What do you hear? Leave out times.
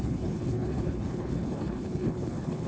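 Steady low rumble of road traffic.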